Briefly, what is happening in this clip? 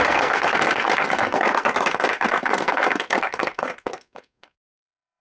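A crowd applauding.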